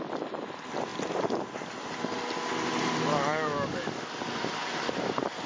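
Outboard motorboat running past at speed, its engine drone building to a peak about two and a half to three and a half seconds in, over wind and water noise.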